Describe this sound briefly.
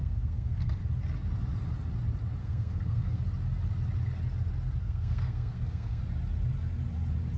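Engines of classic cars, pickups and hot rods running at low speed as they creep past one after another in a line, a steady deep engine rumble.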